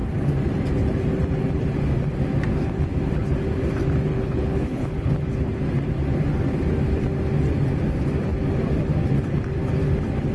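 Cabin noise of an Airbus A320 taxiing after landing: engines at idle with a steady hum over a low, even rumble.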